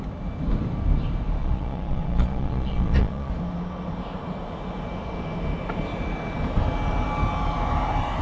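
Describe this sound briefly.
Wind rumbling on the microphone and road noise while riding a bicycle through city streets.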